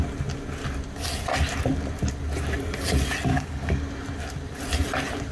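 Silicone spatula stirring floured zucchini chunks in beaten egg in a bowl: faint wet squishing with a few soft clicks of the spatula and pieces against the bowl.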